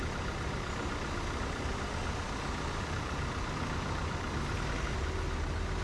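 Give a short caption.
Steady engine and road noise of a car driving through city streets, with the sound of traffic around it.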